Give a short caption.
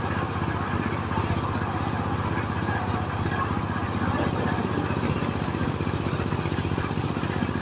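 Diesel-powered mobile corn sheller running steadily, its engine humming under the dense rattle of cobs being shelled in the drum.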